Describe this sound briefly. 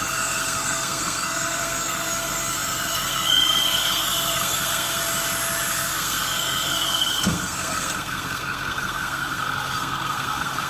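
Ford F-350's 6.4L diesel idling while the Kargo King roll-off's hydraulics lower the tilted bed, with a steady whine from the hydraulics.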